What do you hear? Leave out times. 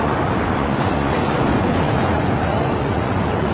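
Tram running along street rails, with a few sharp knocks from the wheels on the track.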